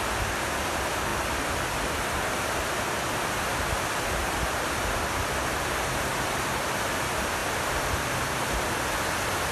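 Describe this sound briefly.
Glacial meltwater stream rushing over rocks, a steady hiss of water.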